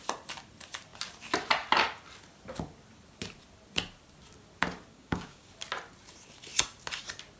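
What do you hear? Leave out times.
A small deck of baralho cigano (Lenormand-style) cards being shuffled by hand: a string of soft, irregular slaps, flicks and taps of card against card.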